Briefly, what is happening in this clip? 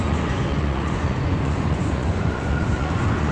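Steady low rumble of an indoor amusement park, with indistinct voices in the background.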